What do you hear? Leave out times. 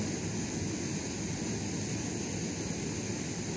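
Steady wind rumbling on the microphone over lapping lake water, with a constant high hiss above it.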